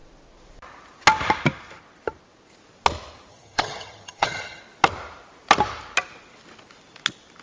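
Axe splitting firewood on a chopping block: a run of about nine sharp chops, roughly one every two-thirds of a second, then a few lighter knocks near the end.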